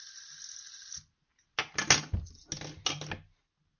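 LED fidget spinner whirring steadily in the hand, the whir cutting off just over a second in. Then a run of hard plastic clacks and rattles as spinners are handled on a table.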